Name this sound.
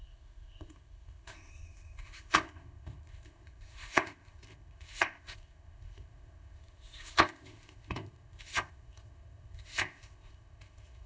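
knife chopping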